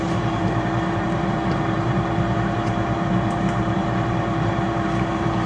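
Steady whirring hum of a kitchen appliance's fan motor, with one constant tone running under it.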